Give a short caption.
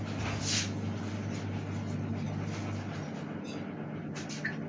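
Steady low electrical hum.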